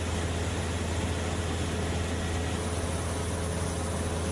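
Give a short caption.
Steady running of engines and ground equipment on a flight line beside a C-5A Galaxy, with steady hums and a high whine.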